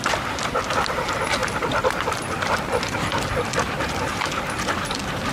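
Golden retrievers panting as they walk on leashes, with scattered light clicks and taps over a steady background noise.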